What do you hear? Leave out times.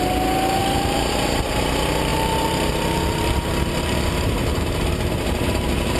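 Rental go-kart's small engine running hard on track, heard close from the driver's seat.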